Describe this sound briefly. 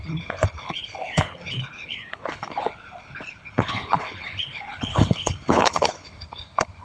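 Birds chirping steadily in the background, with scattered clicks and knocks from hands working at an open plastic drum.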